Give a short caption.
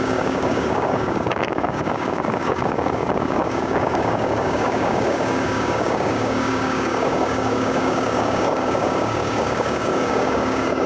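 Small open motorboat under way on choppy water: its motor runs steadily under a constant rush of wind on the microphone.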